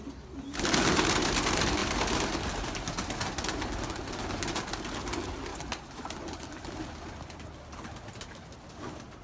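A flock of young Pakistani flying pigeons taking off about half a second in: a sudden burst of wing flapping that thins out over the following seconds.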